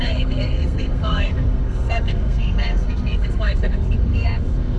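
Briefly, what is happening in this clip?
McLaren 570S Spider's twin-turbo V8 running on the road with the roof off, a steady engine tone under heavy wind and road noise.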